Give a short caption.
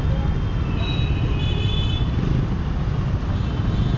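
Busy city road traffic: a steady low rumble of cars and motorcycles moving past at close range, with a few short, high-pitched vehicle horn beeps.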